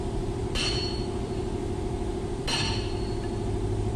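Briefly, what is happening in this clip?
Hammering on a forklift's steel wheel hub during a wheel-bearing job.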